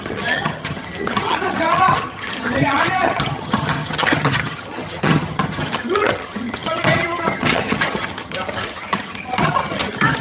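Live sound of a pick-up basketball game on an outdoor paved court: players' voices calling out, and a basketball bouncing on the paving in sharp, irregular knocks, the loudest a few seconds past the middle.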